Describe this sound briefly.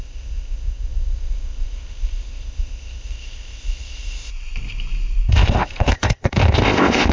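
Wind rushing over a pole-mounted action camera's microphone as a wakeboarder is towed across the water, with a faint steady whine.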